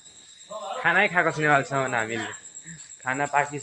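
Crickets trilling steadily in the background, an unbroken high-pitched tone, under a man talking.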